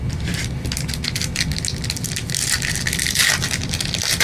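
Football trading cards and their pack wrapper being handled: a dense run of quick crinkling and rustling scrapes, loudest twice late on.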